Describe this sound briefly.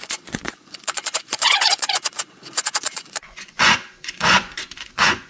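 Round file rasping across the cutter teeth of a saw chain.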